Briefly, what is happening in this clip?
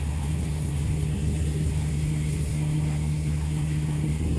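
Heavy diesel engines of a Hino 500 dump truck and a crawler bulldozer idling, a steady low drone.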